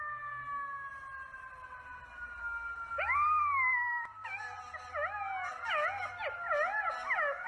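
Golden retriever puppy howling: long high howls whose pitch slides slowly down, then a rising howl about two and a half seconds in, and from about halfway quick, wavering yodel-like howls that rise and fall.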